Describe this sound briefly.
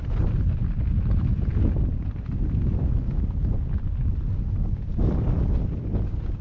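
Wind buffeting the helmet-mounted camera's microphone over the low rumble of a mountain bike ridden fast downhill over rough grass and snow, with irregular knocks and clatters as the bike hits bumps.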